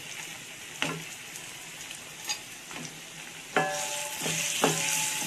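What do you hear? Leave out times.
Crab pieces sizzling in hot oil in a frying pan while being stirred.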